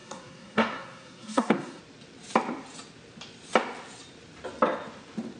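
Chef's knife cutting potatoes into cubes on a wooden cutting board: the blade knocks sharply on the board several times, roughly once a second.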